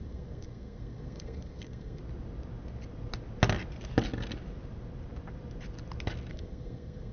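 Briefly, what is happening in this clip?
Light clicks and scrapes of nylon zip ties being pushed through a 3D printer's bed plate and the plate being handled.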